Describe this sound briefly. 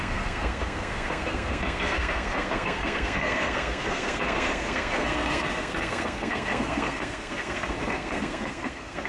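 Hanshin 8000 series electric train running through station pointwork, its wheels clattering over the rail joints.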